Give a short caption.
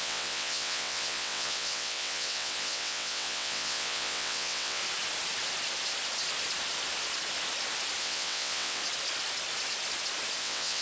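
Heavy rain pouring down onto a pond's surface: a loud, steady hiss that never lets up.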